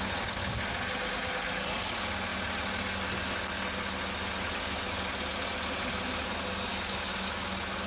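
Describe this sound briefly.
Land Rover Discovery 3's engine running at low, steady revs as the SUV crawls over uneven grassy ground.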